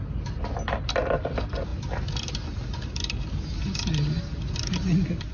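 Small metal parts clinking and scraping as gloved hands handle the water pump housing and its parts on the driveshaft of a Yamaha 8 outboard's lower unit. A quick run of clicks comes about a second in, then short scrapes roughly once a second.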